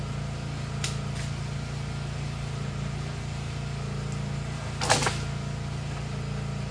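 Dry branches and brush crackling and snapping as they are handled: two light snaps a little over half a second in and a louder crackle about four and a half seconds in, over a steady low mechanical hum.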